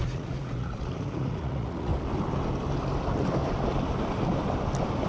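Waves washing against a rock jetty, with wind on the microphone and a steady low hum underneath.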